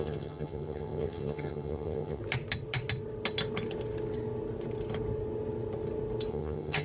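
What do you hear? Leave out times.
Click-type torque wrench tightening wheel lug nuts.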